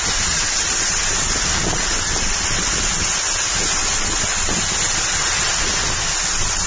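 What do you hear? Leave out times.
Sea surf breaking and washing up onto a shell-gravel shore: a steady rushing hiss of waves.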